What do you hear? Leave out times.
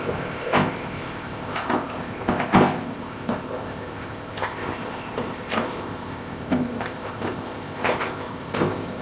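Town street ambience heard while walking.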